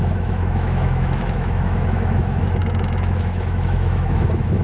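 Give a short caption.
Sailboat under way.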